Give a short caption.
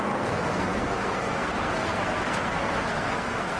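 Steady light rain pattering, mixed with light traffic whose tyre and engine noise swells and fades as vehicles pass.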